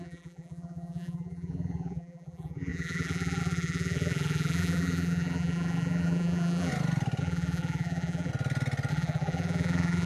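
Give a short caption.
Motorcycle engine running as it rides over a rough dirt track.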